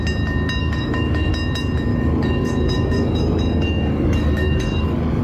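A metal singing bowl struck rapidly and over and over, about three to four strikes a second, ringing on steadily and stopping about five seconds in. Under it runs a heavy rumble of wind and rain on the microphone.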